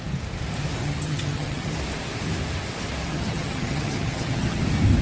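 Steady rain pouring down on a paved lane and the surrounding roofs, a continuous even hiss. A low rumble swells under it near the end.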